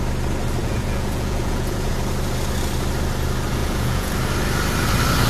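Vehicle engines idling, a steady low hum. Near the end the noise swells as a jeep moves off.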